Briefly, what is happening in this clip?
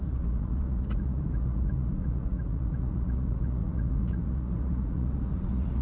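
Steady low rumble inside the cabin of a 2021 Perodua Ativa 1.0 Turbo while driving: road and engine noise, with a few faint ticks.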